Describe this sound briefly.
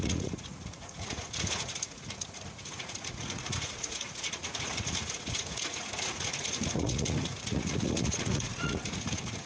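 Rain falling on a flat concrete rooftop, a steady hiss of many drops.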